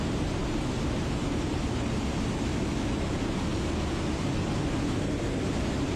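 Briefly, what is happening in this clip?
Steady loud noise of engines and rushing air inside a transport aircraft's cabin, with the jump door or ramp open.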